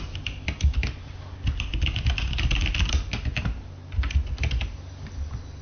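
Typing on a computer keyboard: a quick run of keystrokes, densest in the middle, stopping about four and a half seconds in.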